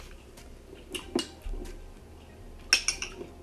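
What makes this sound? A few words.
cutlery and dishes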